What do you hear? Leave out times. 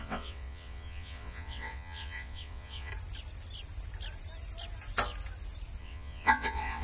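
Outdoor ambience.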